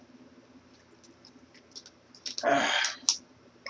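A plastic water bottle being handled and opened: scattered small clicks as the cap is twisted, then a short, louder crackle of plastic about three seconds in as the bottle is raised to drink.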